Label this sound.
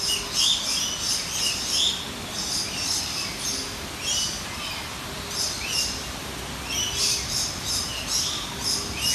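birds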